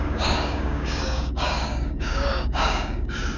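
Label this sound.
breathing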